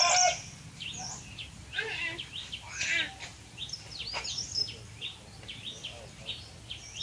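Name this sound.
rooster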